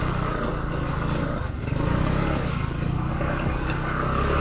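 Motor scooter engine held at steady throttle, a low drone with a hiss above it, as the bike is worked up a steep climb with riders pushing.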